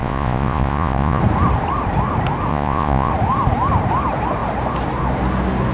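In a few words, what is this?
siren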